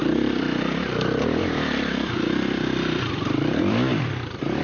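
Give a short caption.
Motocross dirt bike engine being ridden hard, revving up and dropping back over and over as the throttle is opened and closed.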